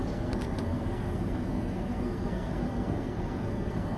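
Metro-station glass elevator car travelling in its shaft: a steady low rumble, with a few faint ticks about half a second in.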